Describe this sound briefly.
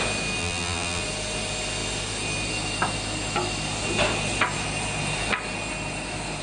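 Four-side planer moulder running steadily as a board feeds through and is cut with lengthwise grooves.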